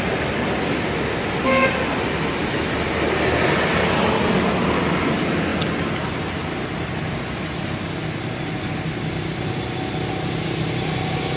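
Steady background of road traffic, with one short horn toot about two seconds in.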